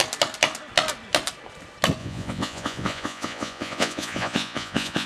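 Paintball markers firing a rapid, irregular string of sharp pops, several a second, growing denser about one and a half seconds in.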